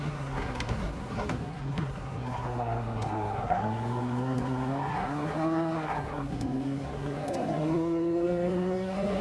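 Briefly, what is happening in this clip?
Lotus Elise Sport 160's 1.8-litre Rover K-series four-cylinder engine heard from inside the cabin, its note rising and falling several times as the car is driven hard through the gears. Tyres squeal in a few corners.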